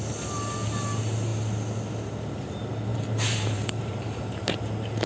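Steady low rumble of vehicle noise in the open air, with a brief hiss about three and a half seconds in and a few light clicks near the end.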